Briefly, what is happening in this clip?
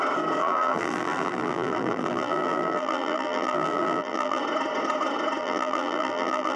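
1/16 Tamiya RC tank's onboard sound unit playing a steady, throbbing tank-engine idle loop through its speaker while the tank sits still.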